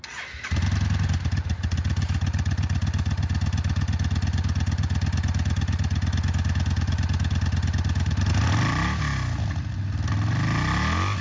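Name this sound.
motorcycle engine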